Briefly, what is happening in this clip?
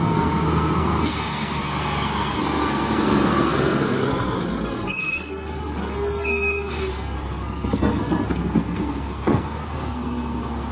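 A rear-load garbage truck approaches and pulls up, its engine running and rising and falling in pitch. It gives loud air-brake hisses and a few brief brake squeals as it stops.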